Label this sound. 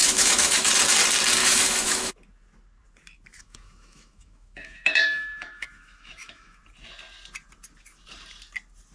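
arc welder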